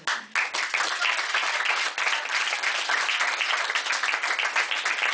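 An audience applauding: a few separate claps at first, then dense, steady applause from about a second in.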